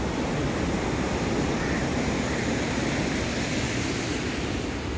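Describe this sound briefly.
Steady roar of heavy surf breaking on a beach, mixed with wind on the microphone, with a few faint short chirps here and there.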